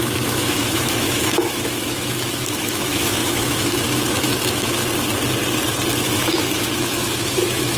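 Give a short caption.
Chicken in a thick spiced masala sizzling and simmering in a nonstick pot, the curry base for chicken biryani, over a steady low hum. A few sharp clicks.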